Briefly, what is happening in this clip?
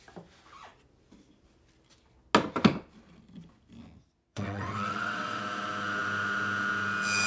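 A couple of sharp knocks as the sled is set down.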